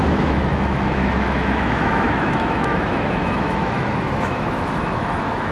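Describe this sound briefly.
Street traffic noise: a steady rush of passing vehicles.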